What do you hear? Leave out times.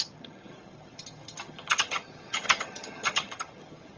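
Typing on a computer keyboard: a few separate key clicks.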